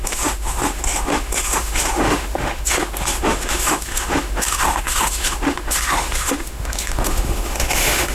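Crunching and chewing of compressed shaved ice coated in milk powder, close to the mouth: a rapid, irregular run of crackling crunches, with a fresh bite into a block near the end.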